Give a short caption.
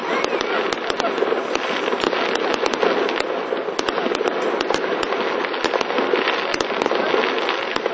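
Fireworks display.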